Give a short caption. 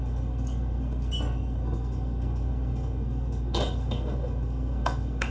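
Light clinks of a cup and small items being handled at a coffee station, over a steady low appliance hum.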